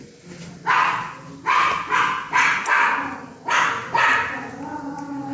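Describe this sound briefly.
A dog barking: about eight sharp barks in uneven bursts, with a longer, lower drawn-out call between the last ones.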